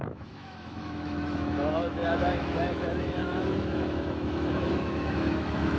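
A motor vehicle's engine running, getting louder over about a second near the start and then holding steady, with voices over it.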